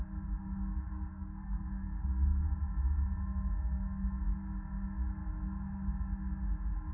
mobile tower at the road. contact microphones on the tower's support wires